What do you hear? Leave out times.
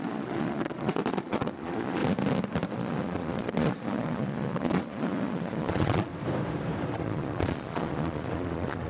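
Fireworks display: a continuous run of aerial shell bursts.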